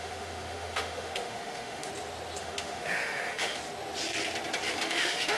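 Metal clinks and rattles as a steering shaft is set and clamped in a chop saw's vise, with a sharp click about a second in and more clattering near the end, over a steady low hum.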